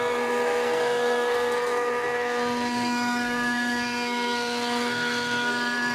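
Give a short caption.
Woodworking jointer-planer running with a steady motorised whine while rough boards are surfaced.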